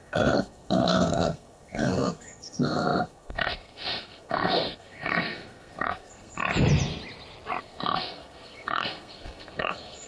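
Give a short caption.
Boar grunting.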